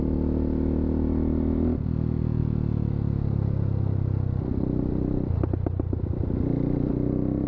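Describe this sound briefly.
KTM RC 390's single-cylinder engine through a full Akrapovic exhaust system, ridden on the road.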